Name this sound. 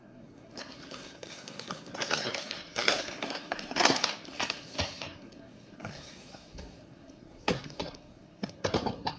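plastic bag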